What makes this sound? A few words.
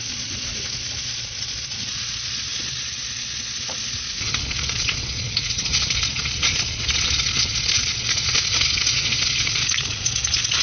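frying pork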